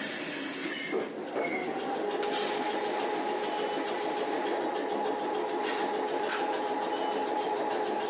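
Randen Mobo 21 tram heard from inside the car as it runs: rolling noise with a steady hum of two held tones. There is a thump about half a second in and a couple of faint clicks later.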